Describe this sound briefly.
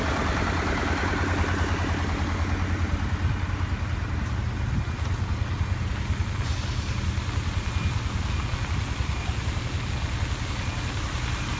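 Diesel engine of a Leyland DAF bitumen tanker running as it creeps along.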